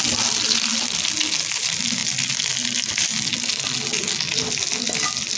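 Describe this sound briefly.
Hot oil sizzling and crackling steadily from pan-fried fish.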